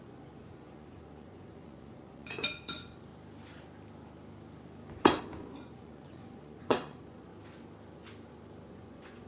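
Metal spoon and cutlery clinking against ceramic plates at a dinner table: two ringing clinks, then two louder sharp knocks a second and a half apart, then a few faint ticks, over a faint steady hum.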